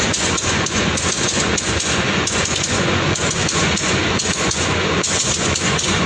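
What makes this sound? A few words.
diesel engine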